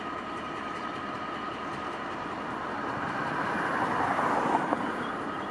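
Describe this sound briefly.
SŽ class 648 EMD diesel locomotive idling at a standstill, a steady engine drone with a constant high whine.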